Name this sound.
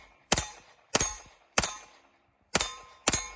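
pistol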